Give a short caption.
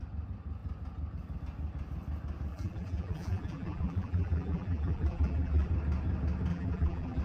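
John Deere 420C crawler tractor's two-cylinder engine idling with a fast, even putter.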